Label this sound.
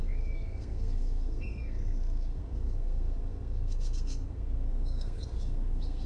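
bird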